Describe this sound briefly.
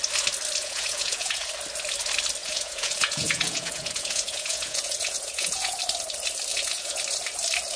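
Water running from an outdoor tap and splashing as barberries are rinsed by hand in a glass bowl.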